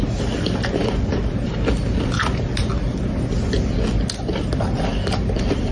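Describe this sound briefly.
Close-up biting and chewing of powdery frozen ice from a blender jar: a run of crisp crunches and crackles over a steady low chewing rumble.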